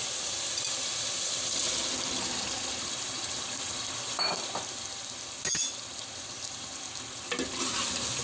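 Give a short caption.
Boiled chickpeas being stirred into chicken masala frying in an aluminium pot.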